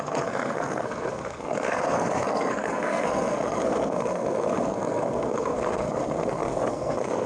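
Skateboard wheels rolling over stone pavers: a steady rumbling noise that grows louder about one and a half seconds in.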